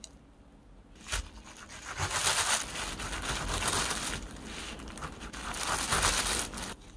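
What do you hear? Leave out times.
A kitchen knife cuts through a grapefruit lying on a plastic bag, which crinkles and rustles, in soft waves of rustling and cutting noise. A few light clicks of the knife against a plate come first.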